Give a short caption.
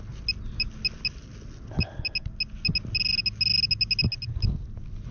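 Metal-detecting pinpointer beeping in fast trains of short high beeps in several bursts, signalling metal close to its tip as it is probed through the dug soil, with scattered knocks and scuffs from handling.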